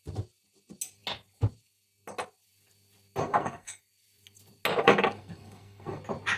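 A run of short knocks and clinks from kitchen handling: cookware at the stove, then spice jars being picked from a cupboard shelf, with a denser cluster of clinks about five seconds in.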